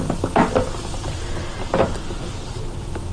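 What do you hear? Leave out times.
A wet cloth rubbing and scrubbing a plastic washing-machine detergent drawer over a basin of soapy water, with scattered small plastic knocks and clicks.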